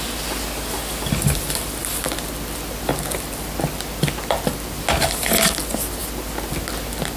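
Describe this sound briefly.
A silicone spatula scooping and scraping stiff meringue in a glass bowl, with scattered light knocks and clinks of utensils against the glass.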